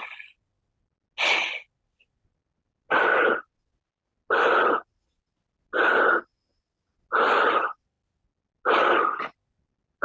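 A man breathing hard under exertion during dumbbell overhead squats: eight sharp, forceful breaths about every second and a half, louder after the first two.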